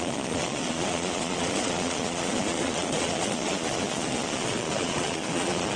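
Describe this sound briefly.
Skovorodka hot spring's vent bubbling hard through gravel and spilling into a shallow runoff stream: a steady rushing, gurgling water sound.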